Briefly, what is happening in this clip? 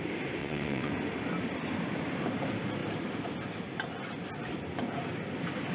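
Campfire cooking: a steady low rumble under a cast-iron pot.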